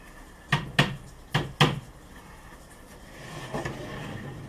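Four sharp wooden knocks in two quick pairs, about a second in and again half a second later, as the plywood hive panels and pegs are tapped into place. A softer scraping and shuffling of the plywood panels being handled follows near the end.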